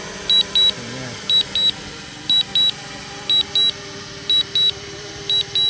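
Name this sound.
drone controller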